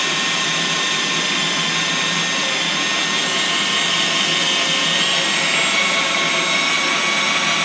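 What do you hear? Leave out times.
Handheld electric drill running steadily under load, driving a carbide-tipped core drill through a newly installed valve guide in a cylinder head.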